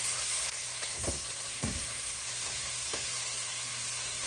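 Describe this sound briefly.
Chicken pieces and celery sizzling in a stainless steel pot, a steady hiss.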